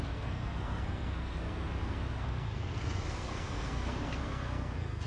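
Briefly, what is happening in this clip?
Small motorbike engine running at low speed, a steady low rumble, with the chatter of a busy street market around it.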